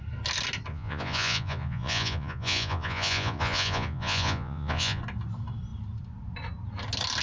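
Large hand ratchet wrench clicking in a run of short back-and-forth strokes as it tightens bolts snug, easing off for a moment before a last burst of clicks near the end.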